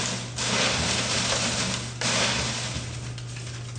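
A hand stirring through a box full of shredded paper slips: a crackling paper rustle in three long sweeps, the last one fading away.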